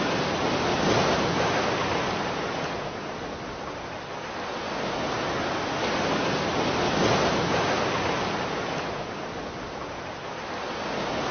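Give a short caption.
Ocean surf.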